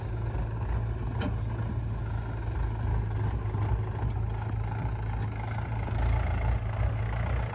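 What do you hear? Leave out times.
Diesel engines of a Mahindra 475 DI tractor and a JCB 3DX backhoe loader running as a steady low drone.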